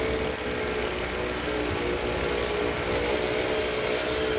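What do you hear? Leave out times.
Honda Ridgeline's V6 engine running with a steady hum and low rumble as the truck drives with the rear-hitch wooden snow plow.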